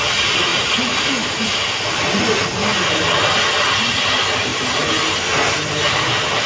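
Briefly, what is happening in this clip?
Oxy-fuel gas cutting torch hissing steadily as its flame and oxygen jet cut through a steel plate.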